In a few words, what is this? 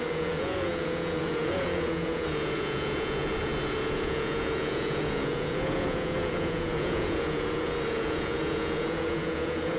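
quadcopter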